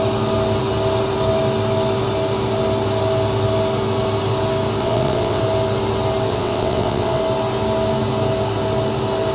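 DC generator of a 1971 Flohr Otis lift's motor-generator set coasting down toward a stop after being switched off. It makes a steady hum with two clear tones over an even whirring noise.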